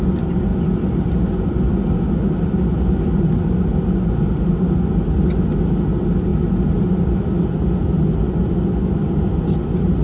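Steady cabin noise inside an Airbus A320-family airliner taxiing: the jet engines running at low taxi power give a low rumble with a constant hum over it. A few faint ticks come through now and then.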